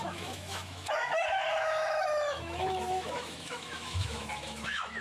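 Rooster crowing once, a long call starting about half a second in.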